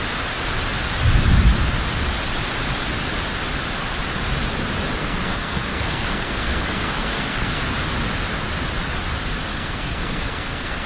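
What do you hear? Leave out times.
Heavy rain falling steadily with rolling thunder.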